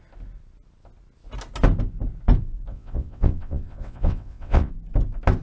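A door being pushed and pulled but not opening, knocking against its frame in a run of sharp thuds, about ten of them in four seconds, starting about one and a half seconds in.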